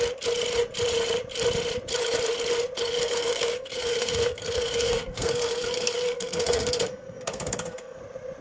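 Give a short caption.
Wood lathe spinning a large wood blank while a gouge cuts it: a steady hum under a rough scraping cutting noise.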